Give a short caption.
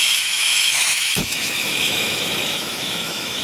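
Water poured into a cooking pot.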